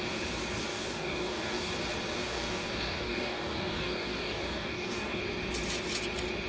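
Steady background hum with a stretch of rubbing hiss and a few light clicks near the end, as a hand works at the reverse sprag inside a Dodge 727 transmission case.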